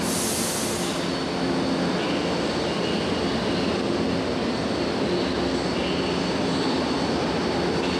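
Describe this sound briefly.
São Paulo Metro subway trains at a station platform: a steady hum and rumble as one train pulls out.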